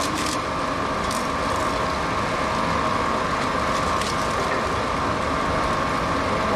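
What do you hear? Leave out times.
Automatic shrink-sleeve labeling machine running.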